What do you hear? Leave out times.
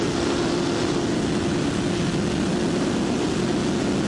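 Honda CBR1000RR Fireblade's inline-four engine running steadily at highway speed under heavy wind rush on the microphone.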